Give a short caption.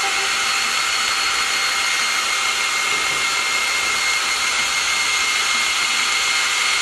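Ortur Laser Master 3 laser engraver running while it engraves and cuts plywood: a steady fan-like whir with a thin, high, constant whine.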